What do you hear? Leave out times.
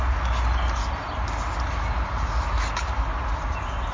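Cardboard phone packaging and paper cards being handled: soft rustles and a few light taps and clicks as sleeves are opened and cards slid out, over a steady low rumble.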